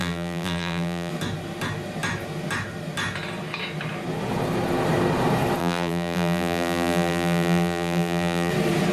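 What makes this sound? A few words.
hammer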